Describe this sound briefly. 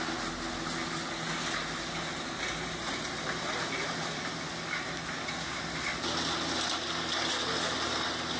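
Ore-processing plant machinery running steadily: electric motors humming and concentrating tables shaking with water washing over them. The mix of hum and noise changes abruptly a few times.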